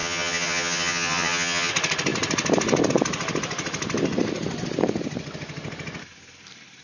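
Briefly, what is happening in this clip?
Boat engine running steadily as the boat crosses open river water, with a fast, even pulse.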